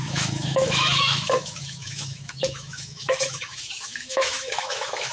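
Irregular sharp knocks or clicks, about six in five seconds, each with a brief ring, over a low steady hum that stops a little after halfway through.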